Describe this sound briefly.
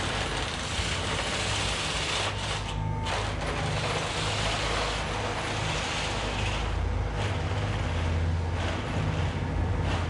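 Underground oil shale mining machinery running: a loud, steady mechanical noise made of a low drone under a dense hiss.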